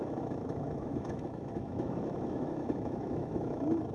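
Two-stroke 250 cc Husqvarna dirt bike engine running steadily at low revs.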